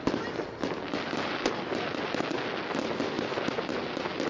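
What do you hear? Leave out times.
Fireworks display: aerial shells launching and bursting in rapid succession, a dense, unbroken barrage of bangs and crackling.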